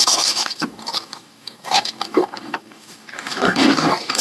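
Live Dungeness crabs scrabbling in a wire crab trap: irregular clicks and taps of shells and legs against each other and the mesh, with a louder rustle of handling a little past three and a half seconds in.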